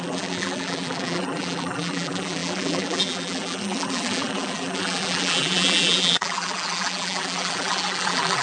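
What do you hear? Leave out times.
City road traffic heard from a moving bicycle: a steady rush of engine and tyre noise.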